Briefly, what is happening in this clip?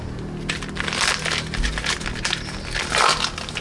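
Padded mailer envelope being torn open by hand: irregular rips and crinkling rustles.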